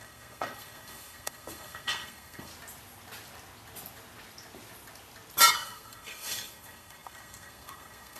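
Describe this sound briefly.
Scattered metallic knocks and clanks from the diamond-plate metal deck and its upright tailgate panel being handled.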